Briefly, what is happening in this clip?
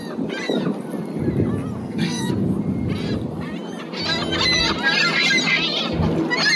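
A flock of waterbirds calling, many overlapping cries.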